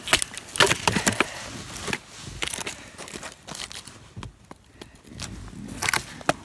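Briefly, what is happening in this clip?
A large bushcraft knife chopping into a wooden stick, each stroke a sharp knock.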